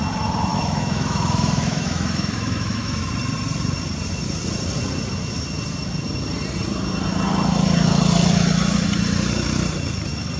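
A motor engine droning at low pitch, swelling twice and loudest about seven and a half seconds in, as if passing by.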